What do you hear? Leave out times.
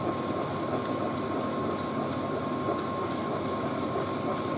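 A pot of glutinous rice cooking down in coconut milk and sugar for biko, nearly done, bubbling as a plastic spoon stirs it, with scattered light clicks. Under it runs a steady mechanical hum with a thin, steady whine.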